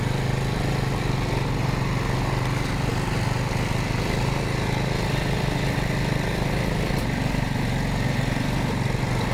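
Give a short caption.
Small off-road vehicle's engine running steadily.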